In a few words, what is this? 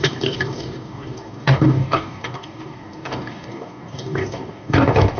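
water tap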